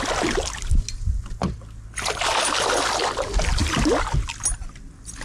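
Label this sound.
fish splashing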